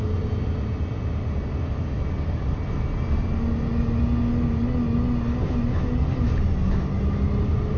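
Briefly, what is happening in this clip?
Alexander Dennis Enviro200 MMC single-decker bus heard from inside the passenger saloon: the diesel engine and drivetrain running as it drives.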